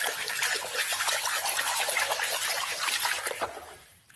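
Water splashing and sloshing as a hand scrubs a muddy toy fire truck under water in a plastic basin, a busy churning of small splashes that dies away about four seconds in.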